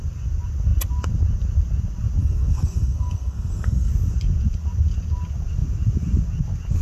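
Low, uneven rumble of wind buffeting the microphone, with faint short high calls now and then and a sharp click or two, one about half a second in.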